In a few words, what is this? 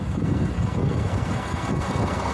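train horn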